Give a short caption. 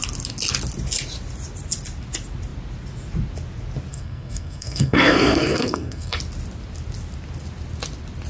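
Costume jewelry handled by hand, plastic beads and chain clicking faintly as they are sorted and untangled.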